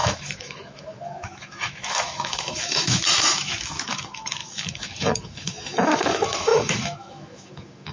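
Hands rubbing and handling a board covered in marble-pattern adhesive film: three bursts of rustling and scraping, the loudest about three seconds in.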